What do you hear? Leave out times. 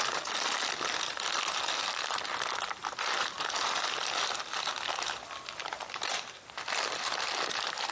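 Thin plastic courier mailer bag crinkling and rustling as hands pull it open and rummage inside, in irregular louder and softer crackles.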